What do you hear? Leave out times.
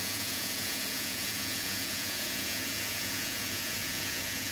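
Engine-driven Airman portable air compressor running, a steady low engine hum under a loud, even rush of compressed air being released.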